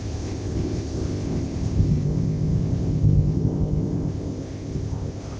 Soundscapes > Nature
STORM-Samsung Galaxy Smartphone, MCU Thunder, Booms, Rumbles, Heavy Rain Nicholas Judy TDC
Thunderstorm with booming and rumble, distant heavy rain.
boom, distant, heavy, Phone-recording, rain, rumble, thunder, thunderstorm